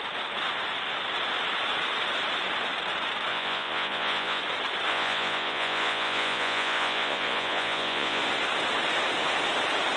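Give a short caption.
Steady rushing roar inside a BMW E36 M3 race car's cabin.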